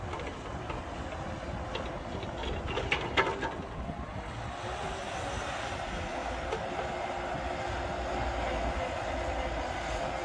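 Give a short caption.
Cat hydraulic excavator's diesel engine running under load as it dumps a bucket of soil into a dump truck and swings back to dig, with a steady whine throughout.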